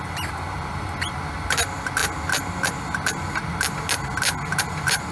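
Welding arc on 24-gauge sheet steel, struck in short pulses: a run of short, sharp crackles at about three a second from about one and a half seconds in, with the loudest snap near the end. A few faint high chirps come earlier.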